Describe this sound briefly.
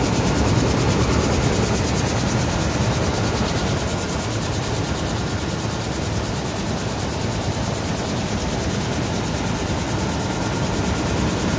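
Picanol OMNIplus air-jet weaving loom with a Stäubli CX1000 jacquard running at production speed: a steady, rapid, even clatter of the beat-up and shedding with a constant hiss of air.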